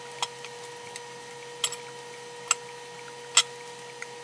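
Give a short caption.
Raw shrimp being peeled by hand over a stainless steel sink: faint, irregularly spaced sharp clicks as the shells and tails come off, over a steady faint hum.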